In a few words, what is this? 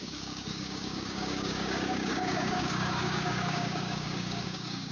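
vehicle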